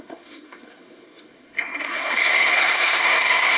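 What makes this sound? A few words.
belt sander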